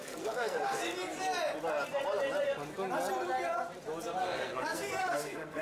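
Several people talking over one another: a murmur of overlapping voices with no single clear speaker.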